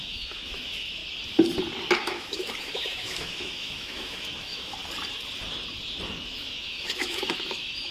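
Water mixed with IBD vaccine being poured from a bucket into plastic chick drinkers, with a couple of knocks about one and a half seconds in.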